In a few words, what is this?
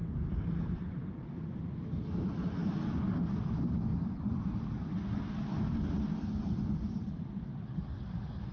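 wind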